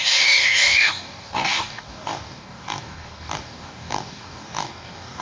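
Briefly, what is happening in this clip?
Pig squealing in distress while two dogs bite and hold it down.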